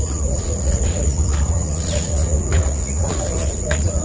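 A steady, high-pitched insect drone, with faint footsteps on a dirt path and a low rumble underneath.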